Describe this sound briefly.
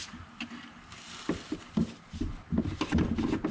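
Irregular metal knocks, clunks and scrapes as the cocked internal assembly of a Tuff Torq K46 hydrostatic transaxle is rocked and worked to lift it out of its housing.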